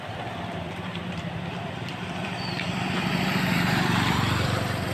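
A motor vehicle passing by: a low engine hum with road noise that swells to a peak about three and a half seconds in, then fades. A single sharp click about two and a half seconds in.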